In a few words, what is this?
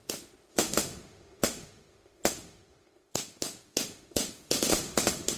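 fireworks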